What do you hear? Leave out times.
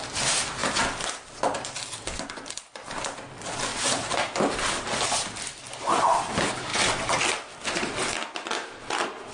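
Cardboard Priority Mail box being opened by hand: irregular tearing, rustling and crinkling of cardboard and paper, with scattered knocks and scrapes.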